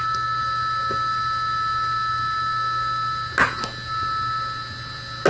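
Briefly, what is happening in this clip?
Malectrics Arduino spot welder firing pulses through its handheld probe pens to weld strip onto lithium-ion battery cells. There are four sharp snaps.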